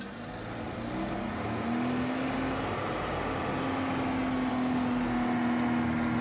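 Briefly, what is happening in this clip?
A car engine running in first gear drives a studded winter tire through a reversed rear axle, spinning the wheel up to about 650 rpm.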